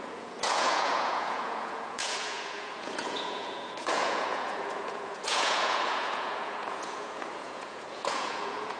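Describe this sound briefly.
Badminton rackets striking a shuttlecock in a rally.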